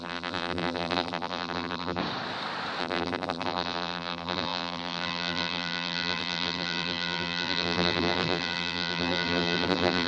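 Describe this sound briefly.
Union Pacific diesel freight train approaching.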